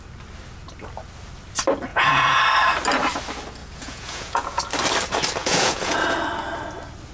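A sharp glass clink about one and a half seconds in, then soju being poured from the bottle into a small glass, with a second, longer pour later.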